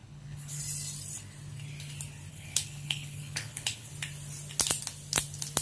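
Mustard seeds sizzling in hot oil in a hammered steel kadhai and starting to pop for a tempering. A hiss is followed by sharp crackles, a few at first about three seconds in and then faster and thicker near the end, over a low steady hum.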